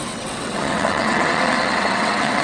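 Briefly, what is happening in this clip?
Interior of a 1992 Scania CN113ALB articulated diesel bus on the move: quieter running with rattles and knocks.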